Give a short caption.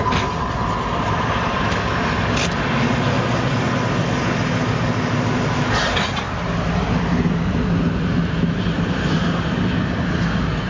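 Scania 164L's V8 engine with an open exhaust pipe, heard from inside the cab, pulling under load.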